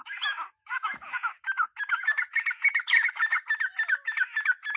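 Female francolins (teetar) calling: short shrill notes, broken at first, then from about two seconds in a fast, regular run of repeated calls.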